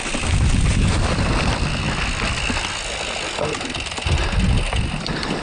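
Full-suspension Canyon Neuron mountain bike rolling downhill over a wet, leaf-covered trail: uneven low rumbling from the tyres on the ground, with the bike rattling and clicking, in a quick run of sharp clicks near the end. The clatter is loud enough that the rider fears the bike will reach the bottom shaken apart.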